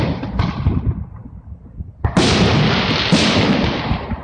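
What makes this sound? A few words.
fireworks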